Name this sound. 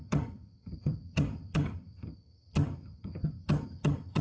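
knocking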